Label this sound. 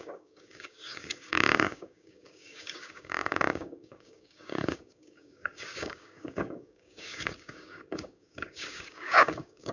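book pages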